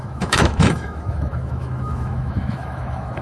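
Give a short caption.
Kenworth W900 truck's diesel engine idling with a steady low hum.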